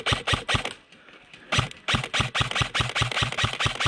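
Airsoft rifle firing a rapid string of shots, about six or seven a second. A short string is followed by a pause of about a second, then a steady run of shots through the rest.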